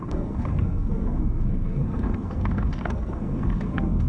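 Car cabin noise while driving: a steady low engine and road rumble, with scattered faint clicks and rattles.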